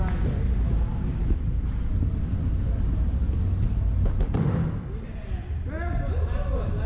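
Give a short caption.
Busy ninja-gym ambience.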